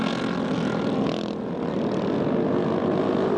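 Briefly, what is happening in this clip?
Racing go-kart engines buzzing continuously, their pitch rising and falling over and over as the karts accelerate down the straights and back off into the corners.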